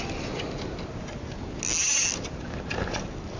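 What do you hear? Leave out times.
Spinning fishing reel and line.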